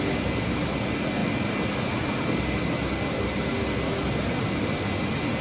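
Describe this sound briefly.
Jet airliner's engines running on the ground: a steady rushing noise with a high steady whine over it.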